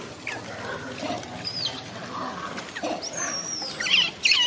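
Macaque monkeys giving several short, high-pitched squealing calls that glide in pitch, the loudest two coming close together near the end.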